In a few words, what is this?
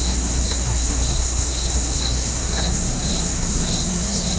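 cricket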